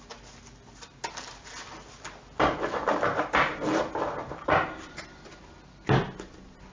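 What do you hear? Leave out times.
Trading cards handled on a tabletop: a few light clicks.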